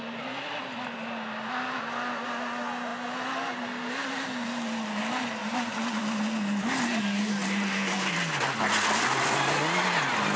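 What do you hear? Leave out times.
Rally car engine revved hard through a corner on a loose dirt stage, its pitch climbing and dropping again and again with gear changes and throttle lifts. The first car is a Suzuki Ignis S1600.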